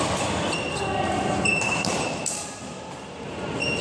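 Badminton rally: sharp racket strikes on the shuttlecock and trainers squeaking on the sports-hall floor, echoing in the large hall.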